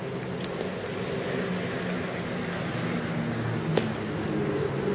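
Steady low hum of background road traffic, with one sharp click about four seconds in.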